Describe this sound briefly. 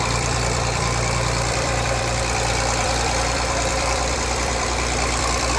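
Vintage crawler bulldozer's engine running steadily under load as its blade pushes soil.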